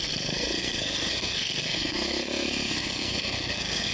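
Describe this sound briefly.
2008 KTM 450 XC-F dirt bike's single-cylinder four-stroke engine running under way on a trail, its revs rising and falling with the throttle.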